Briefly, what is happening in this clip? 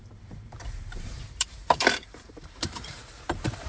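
Car seatbelt being unbuckled and let slide back.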